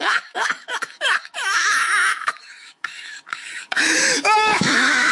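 Bursts of laughter, then, about three and a half seconds in, a high-pitched wailing, whimpering voice with a wavering pitch.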